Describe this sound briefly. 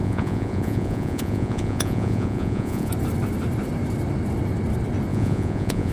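Light metallic clinks and clicks of pistons and connecting rods being handled on a steel workbench, over a steady low background hum.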